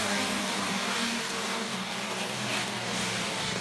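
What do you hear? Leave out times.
A pack of race cars running flat out past on a circuit straight.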